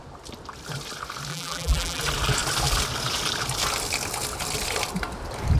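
Tap water running into a concrete sink with a splashing trickle. It builds about a second in and eases off near the end, with a small knock just before it stops.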